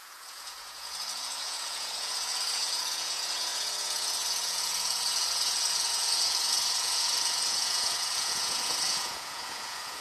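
GAZ-63 truck's straight-six flathead engine pulling away, its revs rising steadily for several seconds and then holding. A loud high hiss runs with it and cuts off suddenly about eight and a half seconds in.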